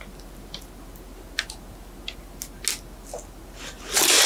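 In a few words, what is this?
piping bag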